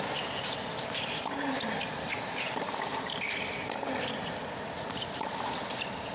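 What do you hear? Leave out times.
Tennis ball struck back and forth with rackets in a baseline rally.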